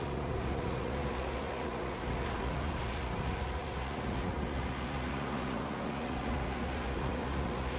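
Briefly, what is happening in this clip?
Steady machine noise with several held tones, running without a break.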